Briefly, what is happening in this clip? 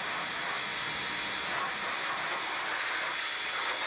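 Craftsman pressure washer running steadily while its wand sprays water over a car's engine bay.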